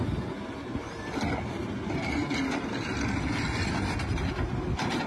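Automated side-loader garbage truck with its diesel engine running steadily, and a couple of sharp knocks about one and a half seconds in and near the end.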